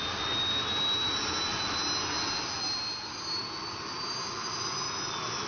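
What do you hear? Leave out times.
Aircraft turbine engine whine over a steady rushing noise, with several high tones slowly rising and falling in pitch.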